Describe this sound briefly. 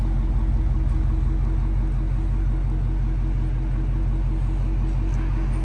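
Supercharged 6.2-litre HEMI V8 of a 2023 Dodge Charger Hellcat Redeye Jailbreak idling with a steady low rumble.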